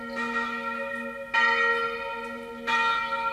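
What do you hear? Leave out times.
A single church bell, the B-flat bell of 276 kg cast by Achille Mazzola in 1928, swung in full Tyrolean style.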